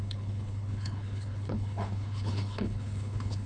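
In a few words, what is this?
circuit board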